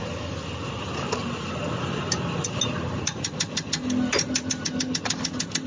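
Small loose metal parts clicking and clinking rapidly, several times a second, starting about halfway through, as hardware is handled and picked from a box at a vehicle's wheel hub. A steady engine hum runs underneath.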